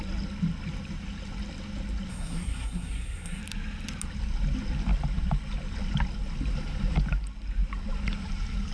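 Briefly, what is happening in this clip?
Muffled underwater pool noise heard through a waterproof camera housing held below the surface: a steady low rumble.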